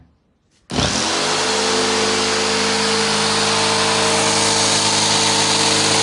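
Metabo electric jigsaw starting up about a second in, its motor pitch rising briefly, then running steadily as it cuts through a wooden sheet, stopping near the end.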